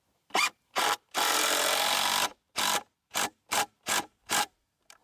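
Power drill run in a string of short pulses, with one longer run of about a second near the middle, as it drives into the birdhouse mount.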